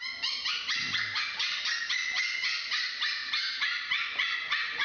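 A litter of six-week-old Scottish terrier puppies yapping and yipping nonstop, many high-pitched calls overlapping at several a second.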